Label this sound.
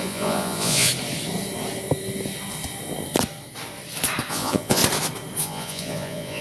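room ambience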